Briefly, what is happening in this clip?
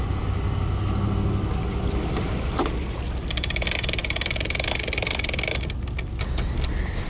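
An engine running with a low rumble, with a few sharp knocks and clattering handling noises over it.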